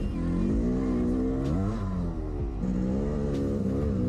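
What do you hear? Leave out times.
Dirt bike engine ridden hard over rough trail, revving up and falling back again and again as the throttle opens and closes, with scattered knocks from the bumps.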